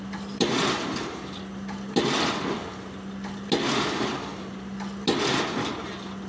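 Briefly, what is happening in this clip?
Diesel pile hammer driving a PHC spun concrete pile.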